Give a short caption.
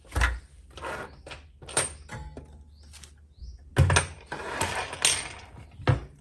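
Scattered clicks and knocks of small parts and tools handled during hand assembly of an RC excavator model.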